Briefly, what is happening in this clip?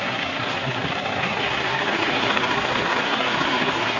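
John Deere farm tractor's diesel engine running steadily, heard from behind at the rear hitch.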